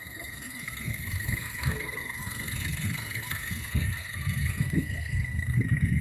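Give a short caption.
Miniature ride-on railway train running along its track, heard from aboard the passenger cars: a low rumble of wheels on rail with irregular knocks and rattles, growing a little louder, over a steady high-pitched tone.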